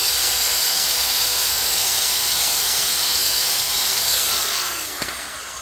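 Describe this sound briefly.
Corded electric drill running at a steady speed as it bores a pilot hole in a wooden board.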